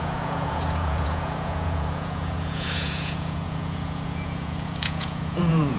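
Overripe banana being peeled by hand, a short tearing rustle of the peel about two and a half seconds in, over a steady low background hum. Near the end a person gives a short falling grunt.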